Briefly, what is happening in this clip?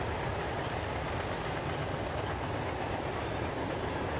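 CSX freight train of covered hopper cars rolling past, the steel wheels running on the rails in a steady, unbroken noise.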